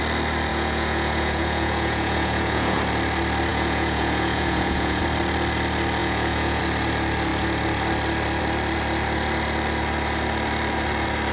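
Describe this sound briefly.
A vehicle engine running steadily while driving along.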